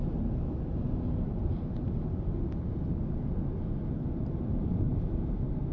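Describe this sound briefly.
Steady rumble of a car driving along a road, heard from inside the cabin: engine and tyre noise.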